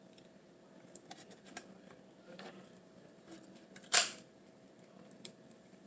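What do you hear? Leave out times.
Cooked lobster shell being cracked and picked apart by hand: scattered sharp snaps and clicks.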